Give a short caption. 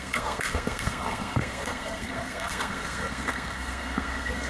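A dog nosing and mouthing a large ball on grass.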